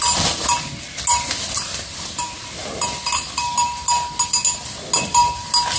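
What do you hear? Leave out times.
A small bell hanging from a water buffalo's neck, tinkling irregularly as the animal moves and grazes, over crackling of dry leaves and rustling grass.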